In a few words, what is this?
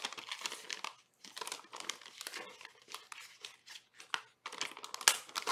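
crinkling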